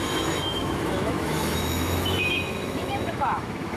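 Busy street noise: steady traffic with snatches of voices. A heavier vehicle's low rumble and hiss swells in the middle and fades.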